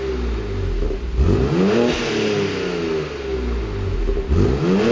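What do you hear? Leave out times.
BMW G82 M4 Competition's S58 3.0-litre twin-turbo inline-six running through an Akrapovic Evolution titanium exhaust. It starts with a flare and settles to a high idle.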